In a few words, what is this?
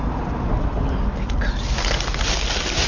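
plastic bag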